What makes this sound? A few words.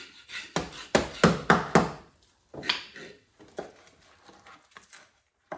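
knife chopping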